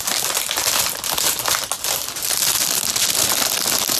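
Clear cellophane wrap crinkling as it is pulled and folded around a cardboard box, growing louder about two and a half seconds in.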